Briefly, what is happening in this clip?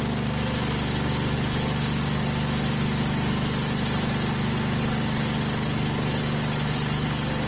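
Gas engine of a trailer-mounted wood chipper running steadily at constant speed, with no change in load.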